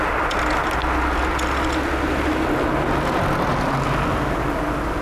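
A car passing at a distance, a steady hum that fades toward the end, with a few faint clicks about half a second to one and a half seconds in.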